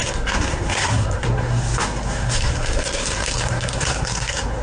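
A trading card hobby box torn open by hand, then the black plastic wrapper of the pack inside crinkling as it is handled: irregular crackles and small tearing clicks.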